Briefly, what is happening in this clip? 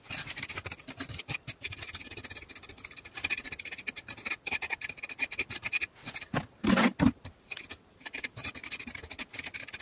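A broom sweeping grit and loose mortar off a fieldstone floor in short, separate scratchy strokes.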